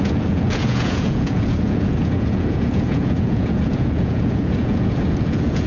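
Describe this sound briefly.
Airliner cabin noise during the landing of an Airbus A350-900 with Rolls-Royce Trent XWB engines: a steady low rumble of engines and airflow.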